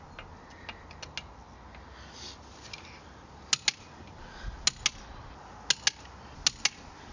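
Socket wrench being worked on a caravan's wheel bolts to check that they are tight: sharp metallic clicks, small ones at first, then louder ones in close pairs about once a second.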